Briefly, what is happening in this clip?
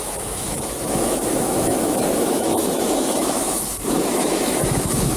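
Skis sliding and scraping over packed snow at speed, with wind rushing on the microphone.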